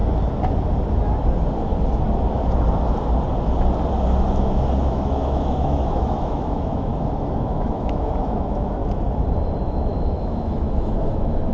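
Steady rumble of road traffic from the freeway overhead and the minibus taxis around, an even noise heaviest in the low end with no distinct events.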